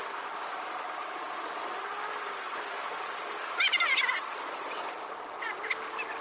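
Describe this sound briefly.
Car engine and road noise heard from inside the cabin, sped up fourfold so that it comes out as a high, wavering, honking drone.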